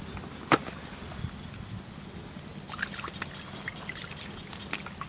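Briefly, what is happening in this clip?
Hands and fish splashing and squelching in shallow muddy water as fish are grabbed by hand.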